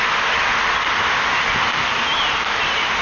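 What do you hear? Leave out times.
Steady outdoor hiss with a few faint, sharp pops of tennis balls being struck by rackets in a distant rally on a hard court.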